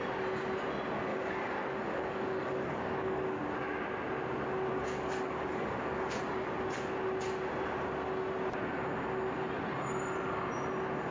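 Vehicle assembly plant floor with robotic welding and body-handling cells running: a steady machinery noise with a constant hum, broken by a few short, sharp hissing bursts about halfway through.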